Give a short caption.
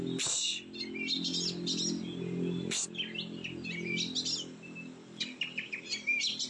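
Oriental magpie-robin (kacer) singing hard: fast, varied whistled and chattering phrases with brief pauses. A few sharp clicks come now and then, and a low hum runs underneath for about the first two-thirds before fading out.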